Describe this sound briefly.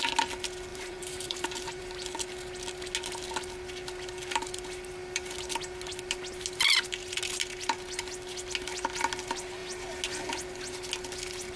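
Hands handling and pressing paper onto a cardboard box: scattered light rustles and clicks.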